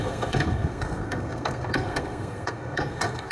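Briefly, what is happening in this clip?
Socket ratchet on a long extension loosening the engine computer's (PCM's) mounting bolts.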